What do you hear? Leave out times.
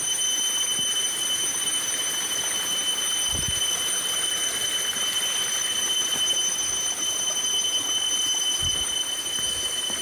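Bathing with a metal bowl: water scooped from a plastic basin and poured over the body, splashing down, over a steady hiss, with a thin steady high tone above it and a few soft low thuds.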